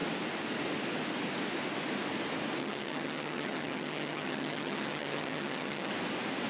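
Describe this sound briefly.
River in flood rushing steadily, a continuous, even roar of water.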